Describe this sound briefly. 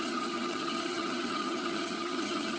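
High-powered countertop blender running a long hot-soup blend of grits and water.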